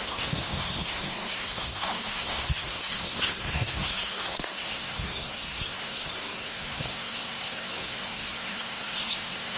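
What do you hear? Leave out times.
A late-summer chorus of crickets and other insects, a steady high trilling.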